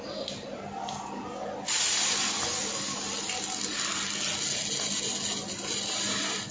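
16 V electrolytic capacitor wired in reverse polarity venting: a sudden loud hiss of escaping gas about one and a half seconds in, easing into a steady, quieter sizzling hiss. Heating from reverse-polarity leakage current has built up pressure inside the can until its vent gives way.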